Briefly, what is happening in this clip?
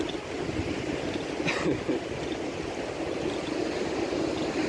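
Ocean surf washing steadily on the beach.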